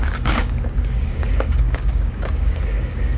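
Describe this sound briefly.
Plastic air-cushion packing and cardboard boxes being handled: irregular crinkles, rustles and light knocks.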